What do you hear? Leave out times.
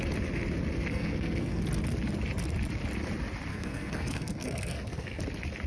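Wind buffeting the microphone over the rumble of mountain-bike tyres on a dirt trail, with frequent knocks and rattles from the bike.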